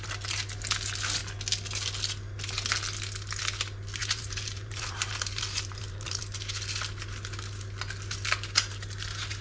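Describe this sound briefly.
Aluminium foil being crumpled and pressed by hand around a suckling pig's ears, a continual run of small crinkles, over a steady low hum.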